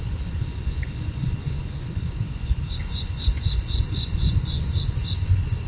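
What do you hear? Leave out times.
Night insect chorus.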